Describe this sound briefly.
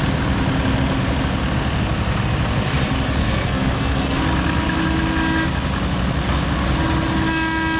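Small Brookville narrow-gauge 'dinky' locomotive running steadily along the track.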